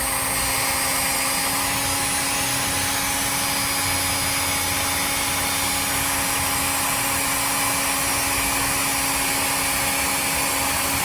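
Dremel rotary tool running at a steady high speed, its bit grinding down the edge of a clear plastic GoPro case. It stops abruptly near the end with a sharp knock.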